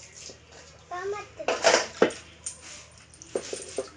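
Water poured from a plastic dipper splashing over a dog during its bath, one loud splash about two seconds in, followed by a sharp knock and a few small clicks. A short high-pitched voice is heard just before the splash.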